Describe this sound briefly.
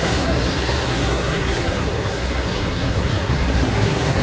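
Double-stack intermodal freight train of container well cars rolling past.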